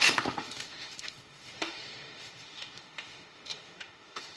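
Rear drum brake shoes and return springs clattering as they are lifted off a Toyota 60 series backing plate: one sharp metallic knock near the start, then a few light ticks of metal parts being handled.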